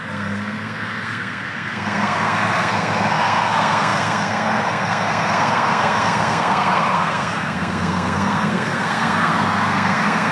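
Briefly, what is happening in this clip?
Heavy harvest machinery running steadily in a corn field.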